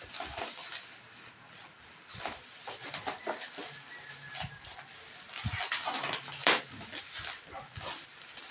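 Packaging being unwrapped by hand, crinkling and clicking, with a couple of sharper, louder crackles in the second half.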